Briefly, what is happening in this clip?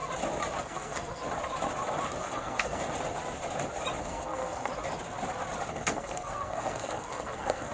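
A flock of caged laying hens clucking and calling together in a dense, continuous chatter.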